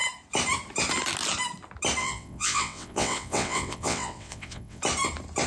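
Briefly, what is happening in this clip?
A squeaky dog toy squeaked over and over as a dog chews it.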